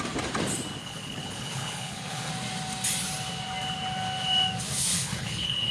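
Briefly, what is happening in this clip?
KAI diesel locomotive at a level crossing.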